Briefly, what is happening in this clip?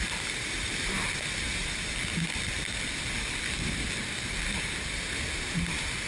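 Muddy flash-flood water rushing steadily through a slot canyon, a constant churning wash of water.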